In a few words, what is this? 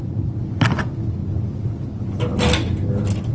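wire handling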